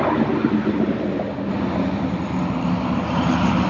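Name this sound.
airplane engine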